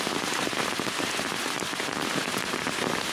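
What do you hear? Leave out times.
Steady rain falling on surfaces: an even hiss dotted with many small drop impacts.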